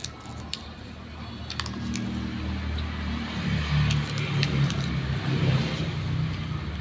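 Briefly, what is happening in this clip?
A few small, sharp clicks while food is pulled apart by hand.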